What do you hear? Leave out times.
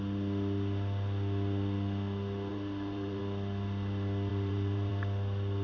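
Propeller aircraft engine drone heard from inside the cabin, a loud steady hum that throbs in a slow regular beat.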